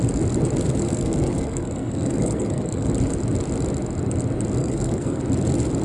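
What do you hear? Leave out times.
Steady road and engine noise inside a car's cabin while it drives along a highway, with a faint steady high whine.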